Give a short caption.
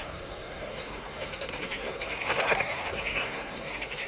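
Natural waterhole ambience: a steady high-pitched insect drone.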